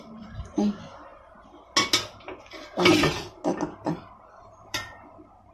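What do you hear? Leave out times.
A utensil clinking and scraping against a ceramic serving plate, in a dozen or so irregular sharp knocks with quiet gaps between them.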